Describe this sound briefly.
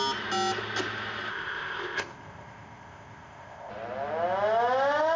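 Model L-240 outdoor tornado warning siren starting its steady alert.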